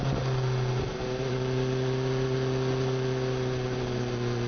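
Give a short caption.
BMW S1000R's inline-four engine running steadily on the move, its pitch nearly level.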